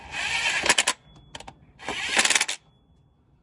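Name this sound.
impact wrench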